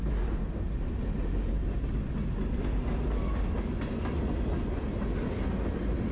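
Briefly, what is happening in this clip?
A freight train's boxcars and autorack cars rolling past close by: a steady, loud rumble of steel wheels on rail.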